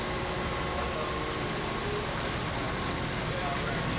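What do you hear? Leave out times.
Steady loud rushing noise on a cruise ship's open deck, with faint hum and scattered distant voices.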